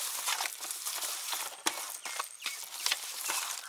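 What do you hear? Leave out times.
A hand squashing and mixing wet tandoori spice paste on a metal tray: irregular squelches and scrapes of fingers through the paste against the metal.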